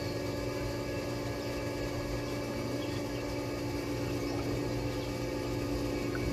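Above-ground pool's filter pump running with a steady hum.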